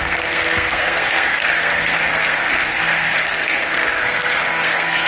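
Audience applauding: steady, dense clapping from a large crowd in a hall, with a few faint held tones underneath.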